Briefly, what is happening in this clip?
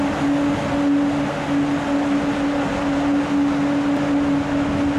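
TGV electric power car running through the station below: a steady electrical hum over the rushing noise of its cooling blowers.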